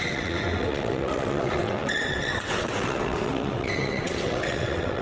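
Badminton rally: a few sharp racket strikes on the shuttlecock, a second or two apart, with short high squeaks of players' shoes on the court mat, over a steady murmur of spectators echoing in a large hall.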